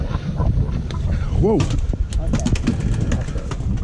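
Wind buffeting the microphone as a steady low rumble, with a run of small clicks and knocks in the middle.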